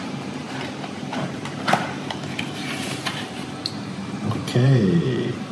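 Paperboard takeaway meal box being handled and its lid opened: light rustling with a few sharp taps and clicks, the clearest about two seconds in. A short murmur of voice comes about five seconds in.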